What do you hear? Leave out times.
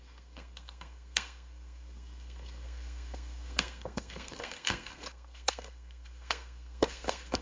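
Scattered light clicks, taps and a few thunks of a screwdriver and fingers working in a laptop's open underside, as the hard drive's single retaining Phillips screw is removed and the drive is pulled out of its bay. A steady low hum runs underneath.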